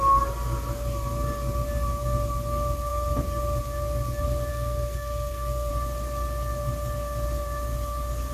Sound effects > Objects / House appliances
MOTRSrvo-Samsung Galaxy Smartphone, CU Servo Motor, Bed, Lower Nicholas Judy TDC
A bed servo motor lowering.
Phone-recording, lower